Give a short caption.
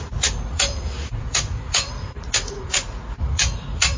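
Click-type torque wrench set to 22 newton metres, tightening the lower crankcase bolts.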